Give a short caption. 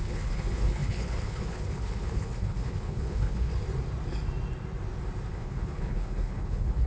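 Car driving with a window open, heard from inside the cabin: a steady engine hum and road noise, with the outside air and street coming in through the open window.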